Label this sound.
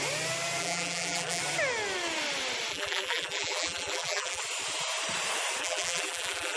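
dust extractor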